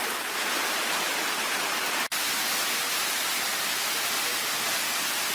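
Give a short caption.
Small waterfall and stream rushing over rocks: a steady, even rush of water.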